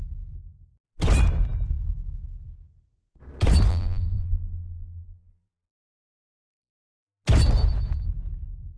Sound effects > Animals
custom monster footstep sound Super Shredder variant 01132025
super shredder inspired bladed footstep sounds.